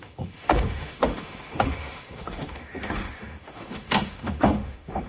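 Footsteps on a wooden boardwalk: hollow knocks of shoes on planks, about two a second, in two runs of three.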